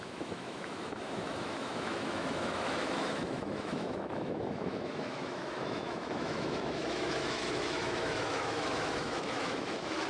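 Canadair CL-215 water bomber's twin Pratt & Whitney R-2800 radial piston engines droning as it flies past, getting louder a couple of seconds in, with wind noise on the microphone.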